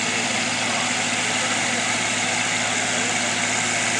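John Deere four-wheel-drive farm tractor's diesel engine idling steadily as the tractor rolls slowly toward the pulling sled.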